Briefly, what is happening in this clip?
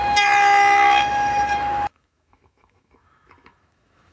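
Table saw running with a steady whine and cutting wood.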